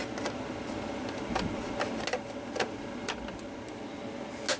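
Campbell Hausfield cordless air compressor's small motor running with a steady hum, while its plastic cover panel is pressed into place with several sharp clicks and knocks.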